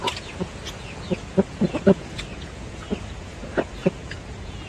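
Chickens clucking: a string of short, low clucks every few tenths of a second, with faint high chirps between them.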